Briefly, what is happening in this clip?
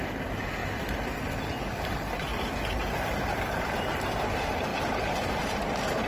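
O gauge model train rolling past on garden track.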